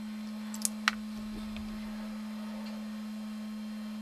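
Steady electrical hum, with two sharp clicks about half a second in and a fainter one just after.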